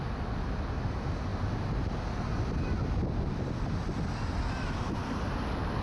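Wind rumbling on the microphone over steady city street traffic noise, swelling briefly as a car drives past.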